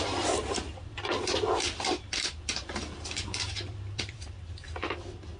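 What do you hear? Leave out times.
Gift packaging being handled and unwrapped: tissue paper rustling and crinkling.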